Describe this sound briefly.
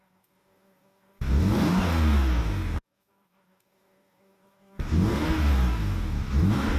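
BMW straight-six engine revved in short blips, with the pitch rising and falling, heard at the tailpipe of the stock exhaust with its centre and rear silencers. The exhaust is heavily muffled by the factory silencers. There are three stretches of revving, each cut off suddenly to near silence.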